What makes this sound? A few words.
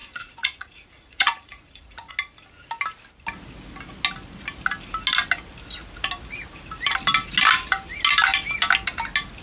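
wind chime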